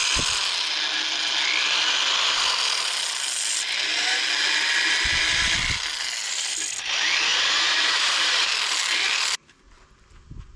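Corded electric drill running a half-inch diamond hole saw bit through the wall of a terracotta clay pot: a loud, steady grinding with recurring sliding whistles. It stops suddenly near the end, leaving a few small knocks.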